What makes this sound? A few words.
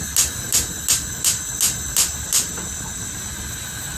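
gas stove igniter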